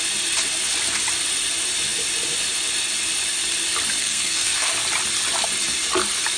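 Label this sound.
water tap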